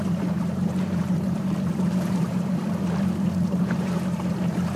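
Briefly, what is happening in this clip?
Outboard motor running at a steady speed as a bass boat cruises across the water, with a constant rush of water and wind over the hull.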